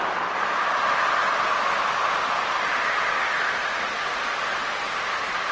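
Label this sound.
outdoor ambience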